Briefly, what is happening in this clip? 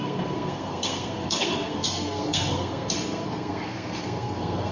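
Heavy sliding gate rolling along its ground track, driven by a CAME BK1800 gate operator: a steady hum and rumble.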